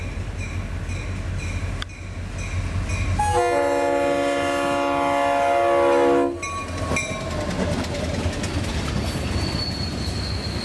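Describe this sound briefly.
A diesel freight locomotive approaches a grade crossing while the crossing bell dings steadily.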